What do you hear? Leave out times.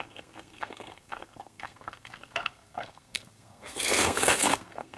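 Close-miked eating sounds from a person eating stir-fried instant noodles with fried dumplings and pickled radish: steady chewing with many small wet clicks and crunches.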